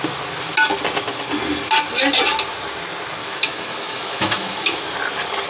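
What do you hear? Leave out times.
A metal spoon clinks and scrapes against a large metal pot as marinated chicken pieces are stirred into fried onions, over a steady sizzle of frying.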